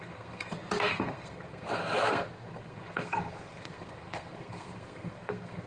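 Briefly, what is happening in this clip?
Kitchen knife working vegetables on a wooden cutting board.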